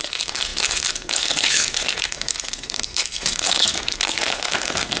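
Foil wrapper of a Pokémon trading card booster pack crinkling and crackling as it is torn open and the cards are worked out, with brief pauses about a second in and again past three seconds.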